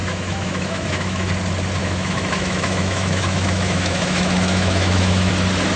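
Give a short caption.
Rice combine harvester running as it cuts and threshes.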